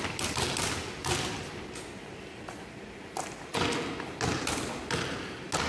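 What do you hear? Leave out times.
Basketballs bouncing on a hardwood gym floor, several balls dribbled at an uneven rhythm.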